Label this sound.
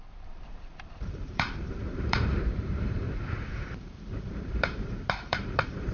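shotgun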